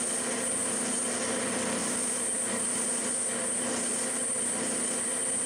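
Clausing metal lathe running steadily at about 700 rpm with an even machine hum and a steady high whine, as the tool is fed slowly through a finishing cut in a V-pulley groove.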